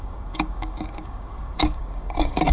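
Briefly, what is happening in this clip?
A few sharp taps and clicks from a white collared dove moving about a seed-strewn feeder tray close to the microphone, over a steady low hum.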